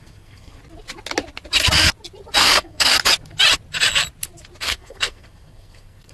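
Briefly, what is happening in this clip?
Cordless drill-driver run in short bursts, about a dozen times, spinning down the terminal nuts on LiFePO4 cell terminals, with light handling of the wires between bursts.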